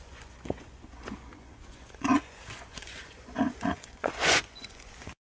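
Gloved hand scraping and brushing gravelly grave soil, with small scattered crackles of grit. Over it come a few brief, muffled, voice-like sounds about two and three and a half seconds in.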